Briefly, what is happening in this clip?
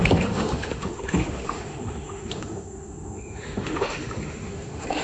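Kayak paddle strokes in calm, shallow water.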